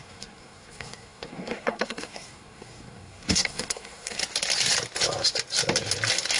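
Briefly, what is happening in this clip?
A trading card and its clear plastic sleeve handled with nitrile-gloved hands: scattered light taps and clicks.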